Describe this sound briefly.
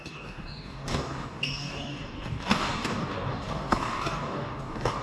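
Badminton rally.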